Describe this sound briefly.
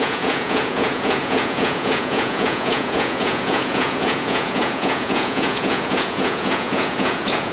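Automatic roll-fed paper cup fan die-cutting machine running: a steady, fast, even clatter of repeated cutting strokes with a constant hiss.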